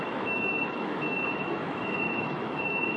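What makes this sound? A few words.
backup alarm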